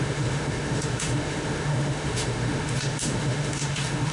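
Scissors snipping off the ends of thin grosgrain ribbon strips: several faint, sharp snips, some in quick pairs.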